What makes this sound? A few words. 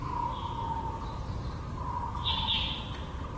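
bird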